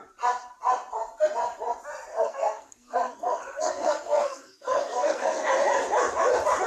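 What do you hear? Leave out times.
A dog barking and yelping over and over in quick succession.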